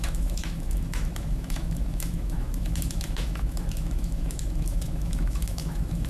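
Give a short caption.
Wood fire burning in a fireplace, crackling with frequent sharp pops over a steady low rumble.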